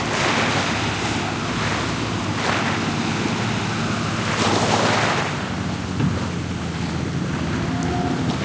Waves and Boats in the Laguna
Waves splashing and crashing on the shore.
Boats passing by.
In the distance, the gentle rush of the laguna is heard.
Recorded on Shure MV88